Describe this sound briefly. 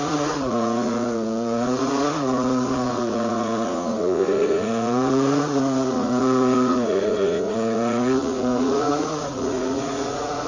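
Small motorcycle engine revving up and down again and again while riding off-road.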